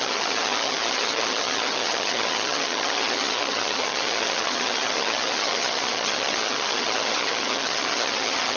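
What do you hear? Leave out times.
A small waterfall pouring over rock into a pond, a steady, even rush of falling water.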